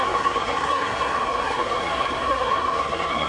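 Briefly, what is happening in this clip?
Hohhot Metro Line 2 train arriving at an underground station behind platform screen doors: a steady loud rumble and rush of running noise.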